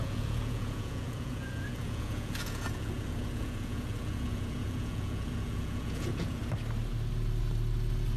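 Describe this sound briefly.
Car engine idling with a steady low rumble.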